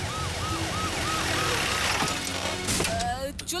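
Emergency-vehicle siren giving a quick, repeating rise-and-fall whoop about three times a second over a steady low rumble; it stops a little after two seconds in. A sharp hit comes near the end.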